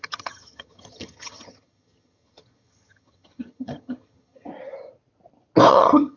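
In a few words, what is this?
cough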